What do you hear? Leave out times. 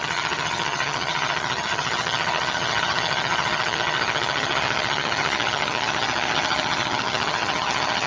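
Walk-behind power tiller's single-cylinder diesel engine running steadily with a fast, even knocking beat as its rotary tines work the soil.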